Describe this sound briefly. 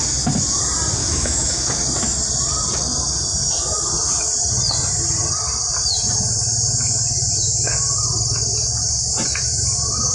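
Steady high-pitched insect chirring, like a cricket chorus.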